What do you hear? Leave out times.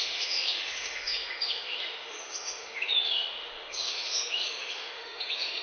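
Many songbirds singing at once: a dense, overlapping chorus of high chirps and trills with no pause.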